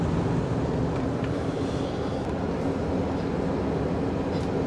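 Car engine and tyre noise heard from inside the cabin while driving: a steady low rumble with an even hum.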